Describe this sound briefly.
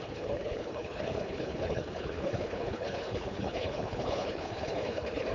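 Steady rumbling noise of a bike in motion, mostly wind buffeting the microphone, unbroken and even in level.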